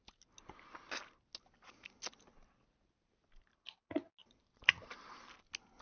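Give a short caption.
A person chewing and biting into pizza.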